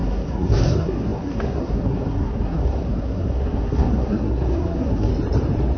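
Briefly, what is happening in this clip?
Steady low rumble of a jet airliner's cabin on approach to landing: engine and airflow noise heard from inside the cabin.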